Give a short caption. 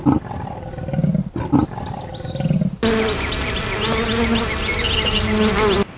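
A wolf howling.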